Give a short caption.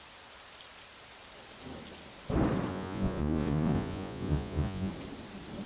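Steady rain.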